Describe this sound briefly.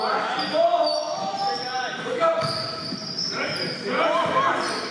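Indoor basketball game: a ball bouncing on the gym floor amid shouting voices of players and spectators, echoing in a large hall.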